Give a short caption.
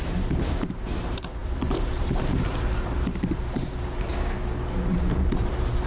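Computer keyboard being typed on: irregular single key clicks, over a steady low hum.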